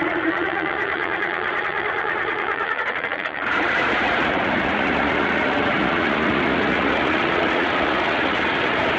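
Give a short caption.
Perkins 6354 turbocharged six-cylinder diesel engine on a generator set being started.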